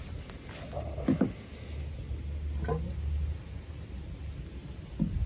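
Half-inch PVC pipe manifold knocking against a plastic trash can as it is lowered into the water: two sharp knocks about a second in, a low rumble of handling, and a few lighter taps near the end.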